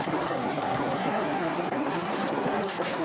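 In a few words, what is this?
airliner cabin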